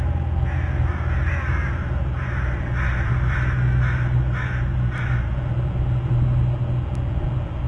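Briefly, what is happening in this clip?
Repeated bird calls.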